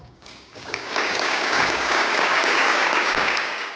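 Audience applause: a few scattered claps at first, swelling into full, steady clapping from about a second in, then cut off suddenly at the end.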